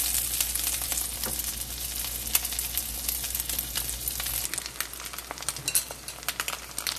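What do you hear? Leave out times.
Egg-and-glass-noodle dumplings sizzling and crackling in hot cooking oil in a frying pan, with a few sharp clicks and pops.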